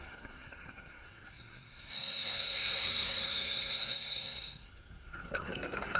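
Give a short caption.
Scuba diver breathing underwater through a regulator.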